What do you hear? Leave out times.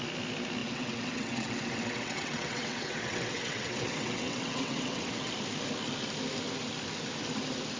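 N-scale model diesel freight train running along the track with a steady engine-like drone.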